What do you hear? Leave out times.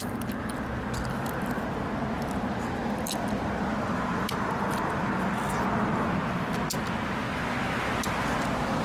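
Steady street traffic noise from cars driving past.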